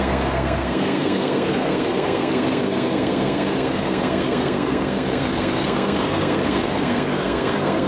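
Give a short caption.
Lockheed P-3 Orion's four Allison T56 turboprop engines running on the ground: a steady propeller drone with a high turbine whine.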